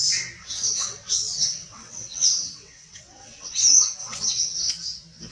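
Birds chirping: short, high calls repeated several times a second, with two louder chirps near the middle.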